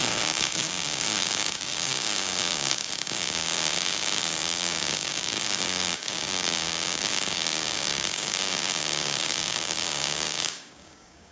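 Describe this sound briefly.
MIG welding arc from an ARCCAPTAIN MIG205 Pro laying a bead on steel square tubing.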